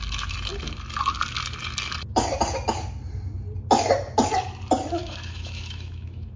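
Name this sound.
straw in glass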